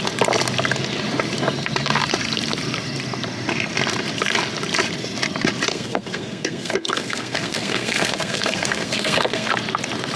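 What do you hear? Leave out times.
A wet block of pressed white dirt crumbling as fingers break it apart in a basin of water: a busy run of small crackles, crumbles and splashes.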